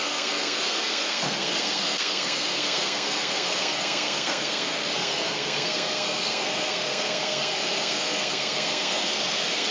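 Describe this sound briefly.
Semi-automatic auger powder filling machine and its screw conveyor running: a loud, steady mechanical whir.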